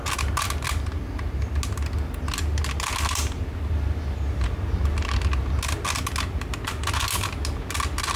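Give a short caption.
A Latch Cube, a plastic 3x3 twisty puzzle with one-way latches, being twisted by hand: irregular runs of plastic clicking and clacking as faces are tried, several of them jamming against the latches. A low steady hum runs underneath.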